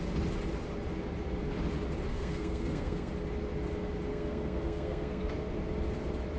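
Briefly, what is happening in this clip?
Scania L94UB single-deck bus's diesel engine and drivetrain, heard from inside the saloon as the bus pulls away and accelerates.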